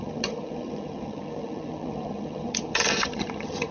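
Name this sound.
handling noise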